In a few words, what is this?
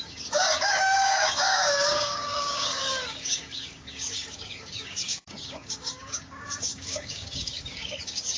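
rooster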